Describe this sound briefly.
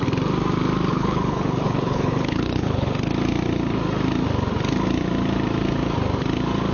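Mini bike's small single-cylinder four-stroke engine running hard through a lap on a dirt track. Its pitch dips and climbs a few times with the throttle.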